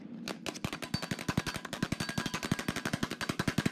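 A fast, even rattle of sharp clicks, like automatic gunfire, thinning out for about half a second at the start.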